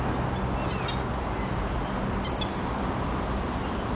Dubelohstraße, Paderborn, Deutschland - Fischteiche ueber Wasser
Mayor Franz-Georg
when you imagined
this place
over a hundred years ago
as the favourite walk
of the people
and the adornment
of the town
did you forehear
the noise of the cars
and the trains
even deep down
in the lake?
What are the swans
the geese and the ducks
dreaming about?
What were you doing
up there in the elm
and what did you hear
when you fell?
Can you hear me?